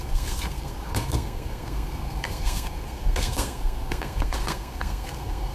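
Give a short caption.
Plastic bank cards sliding into and out of the card slots of a leather wallet, with light rustles and a few sharp clicks.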